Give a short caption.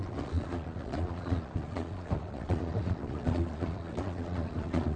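Pedal boat under way, its pedal-driven paddle wheel churning the water with repeated clacks from the drive.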